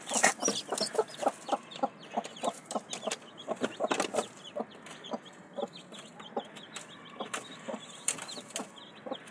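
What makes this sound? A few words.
hen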